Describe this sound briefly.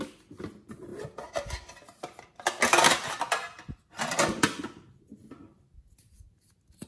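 Red metal tin handled and opened.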